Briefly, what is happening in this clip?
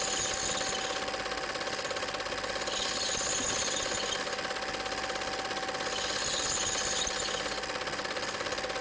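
Film projector running: a steady mechanical clatter over a constant hum tone.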